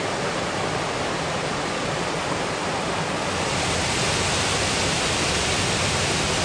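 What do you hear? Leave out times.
Water pouring over a small stone weir and rushing through a rocky mountain stream: a steady, even rush.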